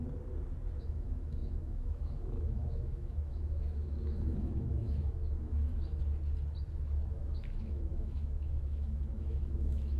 In the garden area of a farm house on an early summer morning. The sound of a garden shower and the sound of several group of shots in the distance.
topographic field recordings - international ambiences and scapes